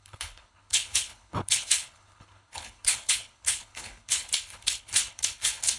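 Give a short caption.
Olympia SM5 manual portable typewriter being typed on: a long run of sharp key and typebar strikes with a few short pauses.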